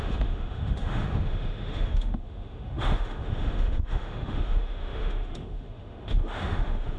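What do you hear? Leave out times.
Wind buffeting the microphone as a downhill mountain bike rides fast down a dirt trail.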